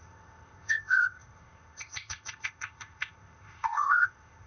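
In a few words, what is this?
parrot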